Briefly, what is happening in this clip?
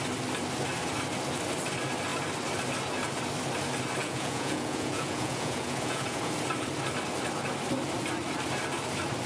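Six-brush stainless-steel taro peeling and washing machine running: a load of taro corms tumbling and knocking against each other on the turning nylon brush rollers, a steady dense clatter.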